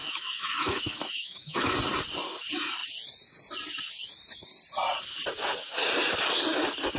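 Eating sounds: wet sucking, slurping and lip-smacking as cooked fish is eaten off the bone, loudest in a noisy stretch about six seconds in. Behind it runs a steady high-pitched chorus of insects.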